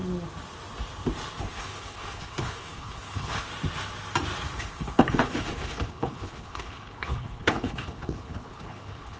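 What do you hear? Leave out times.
Slotted metal spatula scraping and knocking against a stainless steel pan while seafood in sauce sizzles: irregular clicks and scrapes over a steady frying hiss.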